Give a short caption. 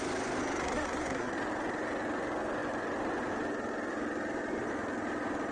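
The small carburetted petrol engine of a homemade Mini Beep amphibious jeep running steadily as the jeep is driven through the bush.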